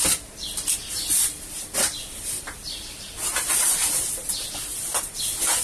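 Plastic shopping bags rustling and crinkling as groceries are rummaged through and lifted out, with scattered sharp clicks and light knocks of packages being handled.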